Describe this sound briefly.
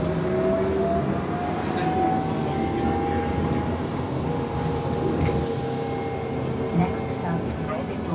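Inside a city bus.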